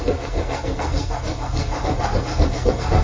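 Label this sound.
lottery ticket scratching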